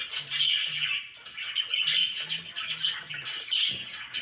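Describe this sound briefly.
Budgerigars chirping and chattering continuously, with many short sharp clicks mixed in.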